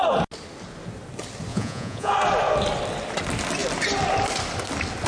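Badminton shoes squeaking on the court floor and the sharp clicks of rackets striking the shuttlecock during a doubles rally, over the noise of the crowd in the hall.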